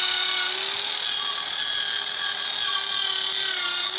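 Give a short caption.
Corded electric drill spinning a wire wheel against a Land Rover Series 2A axle casing to strip it to bare metal.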